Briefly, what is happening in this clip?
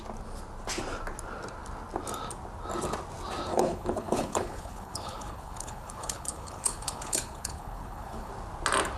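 Irregular metallic clicks and clinks of a wrench working the 14 mm drain plug loose and out of the bottom of an IAME X30 kart engine's crankcase.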